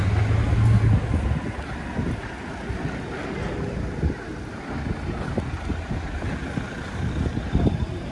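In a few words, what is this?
truck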